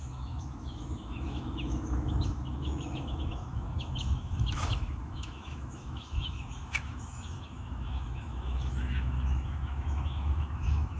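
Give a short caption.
Many birds calling and chirping in quick short notes over a low, uneven rumble.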